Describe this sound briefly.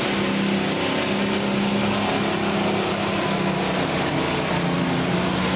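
The Briggs & Stratton Vanguard 16 hp V-twin gas engine of a 2002 Arctic Cat SBS1000 utility vehicle running steadily at an even pitch.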